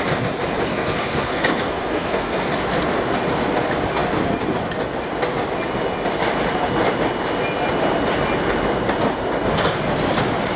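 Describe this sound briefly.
R32 subway car running at speed, heard from inside the car: a steady rumble of wheels on rail with clacking over the rail joints and a faint, thin wheel squeal now and then.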